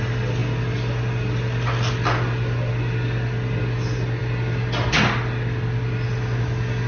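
A steady low mechanical hum, with two brief noises, the louder about five seconds in.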